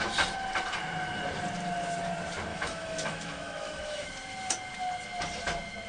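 Onboard running sound of a Hankyu 9300 series electric train slowing down. The traction motor whine falls slowly in pitch over a steady rumble, with irregular clicks and knocks from the wheels passing over rail joints.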